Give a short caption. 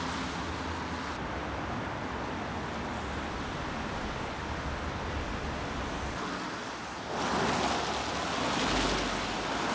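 Street traffic on a wet road.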